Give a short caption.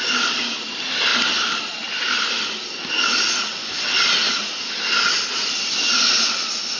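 Deutsche Bahn ICE 1 (class 401) high-speed train passing close by along the platform.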